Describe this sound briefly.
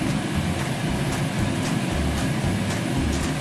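Steady low rumbling noise with a few light clicks of a wooden spatula against a frying pan as sliced bamboo shoots are stirred.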